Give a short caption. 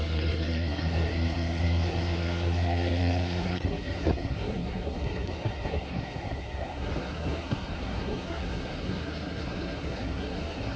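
Hero motorcycle's engine running while the bike is ridden, its note rising and falling with the throttle.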